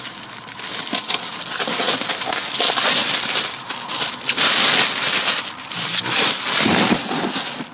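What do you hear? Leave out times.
Plastic bubble wrap and packing crinkling and rustling in irregular bursts as someone rummages through a box.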